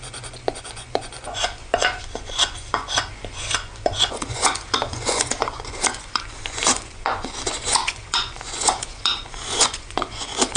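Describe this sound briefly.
Carving knife slicing into a wooden bowl, a busy run of short, sharp cutting clicks and scrapes as shavings come off.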